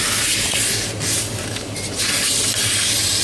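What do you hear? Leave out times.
A square sheet of paper being handled and folded into a triangle: scattered rustling, sliding and crinkling of the paper with a few sharp crackles, over a steady low hum.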